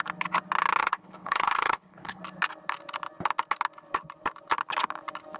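Small metal clicks and scrapes as the pins and lever of a clutch pedal assembly are handled and the smaller pin is seated. There are two short scraping sounds about a half and one and a half seconds in, then scattered light clicks.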